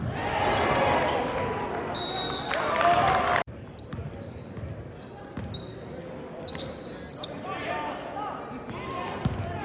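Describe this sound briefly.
Live game sound in a basketball gym: players and spectators calling out and shouting, with a basketball bouncing on the hardwood court now and then, all echoing in the large hall.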